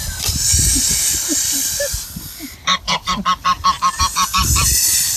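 Domestic goose honking in a rapid run of about a dozen short honks, roughly six a second, starting about halfway through. A brief rush of noise follows just after.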